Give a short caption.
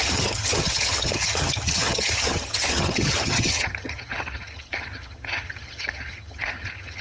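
Footsteps and a dog's paws crunching and rustling through dry fallen leaves on a dirt trail, a steady crackle broken by a couple of low rumbles.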